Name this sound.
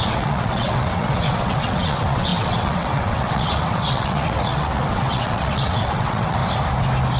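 bird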